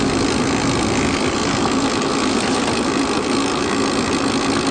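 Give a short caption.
Steady riding noise from an e-bike on the move.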